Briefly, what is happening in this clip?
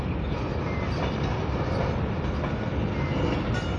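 A coal freight train's hopper wagons rolling past, a steady rumble of steel wheels on the rails with a few short high squeaks.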